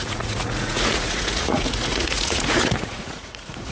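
Dry grass and thorny weeds rustling and crackling as they are gripped and pulled up by hand, with a few sharper crackles in the second half.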